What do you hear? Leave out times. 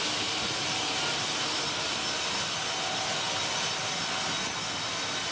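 JR Freight EF210 electric locomotives running at a stop, with a steady blower and inverter hum that holds several steady tones.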